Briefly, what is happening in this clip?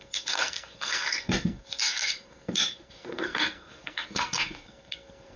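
Irregular clicks and knocks of metal and plastic parts being handled: an AR-15 upper receiver is taken off its lower and a white plastic vise block is fitted into it.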